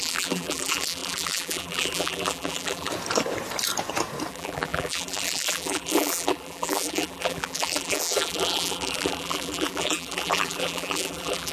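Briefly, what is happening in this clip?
Shells of large sauce-soaked prawns cracking and crackling as gloved hands break and peel them: a steady run of sharp small cracks.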